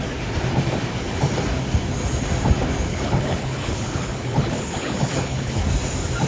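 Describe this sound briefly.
GBRf Class 66 diesel locomotive with an EMD two-stroke V12 engine.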